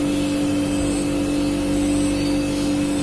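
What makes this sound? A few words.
hum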